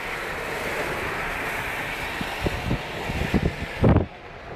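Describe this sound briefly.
Storm wind buffeting the microphone over a steady rush of rain and traffic noise.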